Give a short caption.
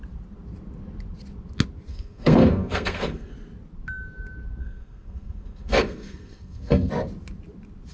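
Handling noises of working wires with pliers: a sharp click.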